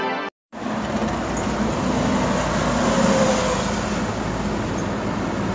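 Steady vehicle-like rumble and roar that cuts in abruptly after a brief silence and stops just as suddenly near the end.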